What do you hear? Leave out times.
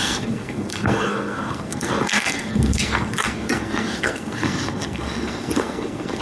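A man biting into a crunchy deep-fried Jack in the Box taco and chewing it.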